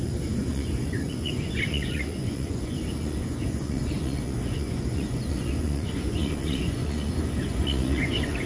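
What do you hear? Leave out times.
Outdoor ambience: a steady low background rumble with scattered short bird chirps throughout.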